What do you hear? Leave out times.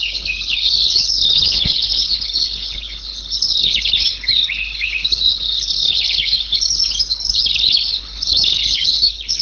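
Many birds chirping and twittering together in a continuous chorus of short, overlapping high calls.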